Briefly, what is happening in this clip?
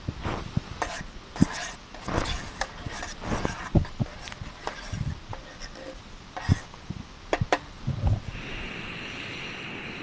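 Small metal clicks and clinks as a folding steel spork and camp cookware are handled.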